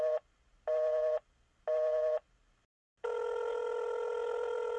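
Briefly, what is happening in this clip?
Telephone busy signal.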